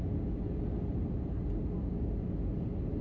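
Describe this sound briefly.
Steady low rumble and rush of an Airbus A320-family airliner's cabin in flight, engine and airflow noise heard from a window seat during the descent.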